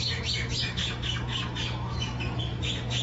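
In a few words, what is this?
bird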